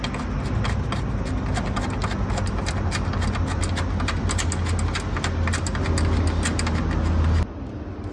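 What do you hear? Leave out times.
Light, irregular metallic clicks and taps from hand tools tightening a CNG reducer's mounting, over a steady low hum.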